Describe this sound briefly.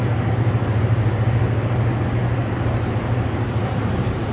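Steady low machine hum over a broad, even hiss: the running background of a machine shop's powered equipment.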